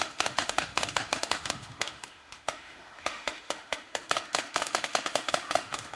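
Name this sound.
clicks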